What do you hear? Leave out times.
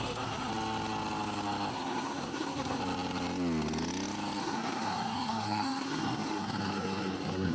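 Small two-stroke engine of a motorized bicycle running under way.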